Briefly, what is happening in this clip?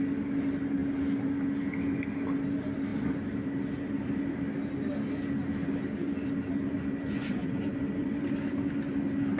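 Electric train hum, a steady low drone that holds level for most of the time.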